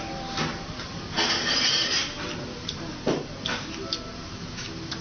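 Close-miked eating sounds of thick stir-fried noodles: a slurp about a second in, then chewing with small clicks.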